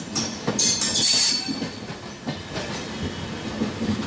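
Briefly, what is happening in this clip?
LHB passenger coaches rolling past close by, wheels clattering over the rail joints.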